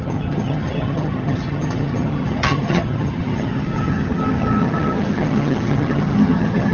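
Steady street-side traffic rumble, with two sharp clicks in quick succession about two and a half seconds in.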